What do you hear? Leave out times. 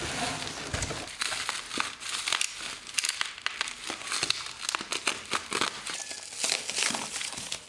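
Plastic bubble wrap crinkling and rustling as small boxes are unwrapped and the wrap is cut open with a utility knife, along with cardboard box flaps being handled. The sound is a busy, irregular crackle full of small sharp clicks.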